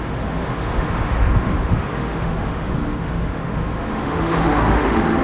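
Street traffic noise: a steady rumble of road vehicles, swelling louder about four and a half seconds in.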